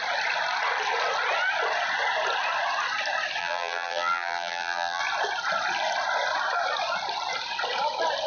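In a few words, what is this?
river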